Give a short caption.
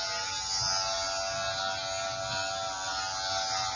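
Electric shaver running with a steady buzzing hum as it is passed over a man's head, shaving it bald.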